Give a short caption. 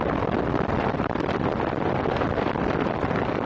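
Steady, even rushing roar of a helicopter in flight, with wind noise on the microphone and no distinct beat or changes.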